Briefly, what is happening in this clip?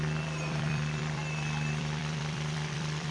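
New Holland farm tractor's diesel engine running hard under load at a steady pitch as it pulls through deep mud.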